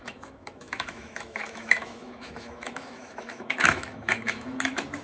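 Small plastic game pieces clicking and rattling as they are fitted by hand into a plastic game tray, in quick irregular taps. A single sharper click about four seconds in.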